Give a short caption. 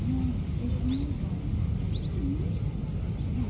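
Small birds chirping: a scattered handful of short, high chirps over a steady low background rumble.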